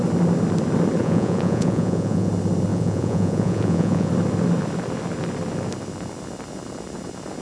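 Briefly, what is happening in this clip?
Rocket noise of Space Shuttle Columbia's two solid rocket boosters and three main engines during ascent: a steady, dense rumble.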